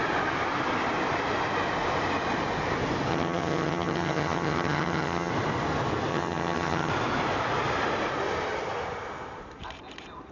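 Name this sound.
freight train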